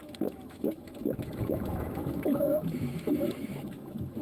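California sea lions barking underwater: a quick, even run of barks a little over two a second, turning less regular about halfway through.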